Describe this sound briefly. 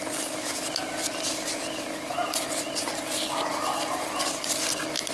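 Handling noise of gloved fingers on a small plastic oil-bottle cap and its torn tamper ring.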